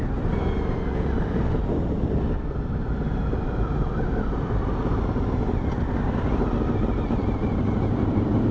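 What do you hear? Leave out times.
Honda VFR750 (RC36) V4 engine running under way, heard with wind rush.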